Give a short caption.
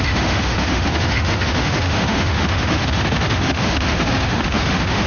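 Fireworks batteries firing in a dense, unbroken barrage of rapid bangs and crackles, with no pause.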